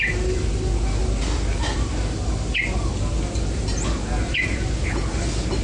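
Caged red-whiskered bulbul giving three short, sharp calls, each falling in pitch, spaced about two seconds apart.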